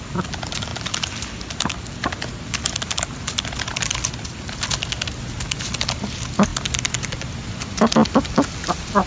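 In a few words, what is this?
chicken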